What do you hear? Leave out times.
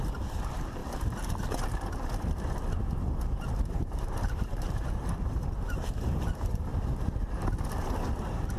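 Lapierre Spicy mountain bike descending a rough dirt downhill trail at race speed: a constant rumble of tyres and wind on the microphone, with the bike rattling and knocking over roots and bumps throughout.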